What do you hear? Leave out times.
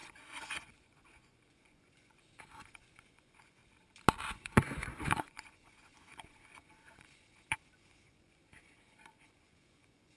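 Leaves and stems of thick undergrowth brushing and scraping against the camera during a walk through the bush.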